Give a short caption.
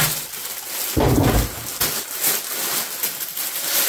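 Plastic poly mailer bag rustling and crinkling as it is handled and opened.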